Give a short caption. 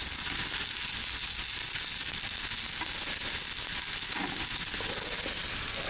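Breaded potato-salad ham cutlets shallow-frying in oil in a frying pan: a steady sizzle with fine crackling.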